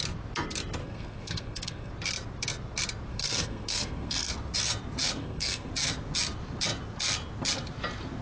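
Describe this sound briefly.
Ratchet wrench clicking as a bolt is backed out.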